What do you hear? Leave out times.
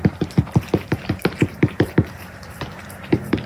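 Tabby cat eating soft cat food off the deck.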